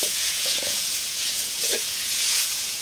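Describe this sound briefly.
Green banana pieces frying and sizzling in a black iron karahi, with a metal spatula scraping and knocking against the pan as they are stirred.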